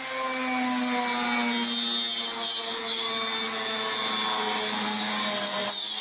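Small electric rotary tool in a drill-press stand running at a steady whine while its bit drills slowly into a baked polymer clay bead. Its pitch sags a little, then dips sharply and comes back up near the end.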